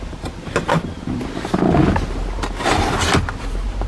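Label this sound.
car interior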